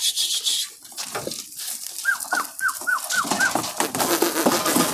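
A pen of young Sojat goats shuffling and moving about, with scattered clicks and rustling. About two seconds in comes a quick run of six short, high, falling calls.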